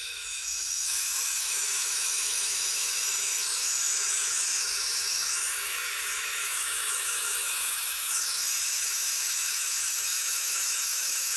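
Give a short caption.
Compressed air hissing steadily from a handheld air blow gun, blowing uncured powder coat off bolt threads before curing.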